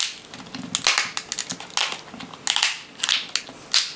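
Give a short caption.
Small screwdriver prying at the seam of a plastic laptop battery pack's case: a run of irregular sharp plastic clicks and cracks as the case is worked open.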